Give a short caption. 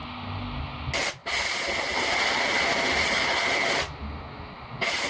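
Compressed-air blow gun on a coiled air hose hissing in blasts while blowing through a hollow wooden cane tube.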